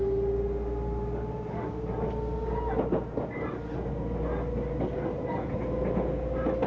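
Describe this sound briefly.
Odakyu limited express train heard from inside the passenger car: a motor whine rising slowly and steadily in pitch as the train gathers speed, over a steady running rumble and scattered clicks of the wheels on the track.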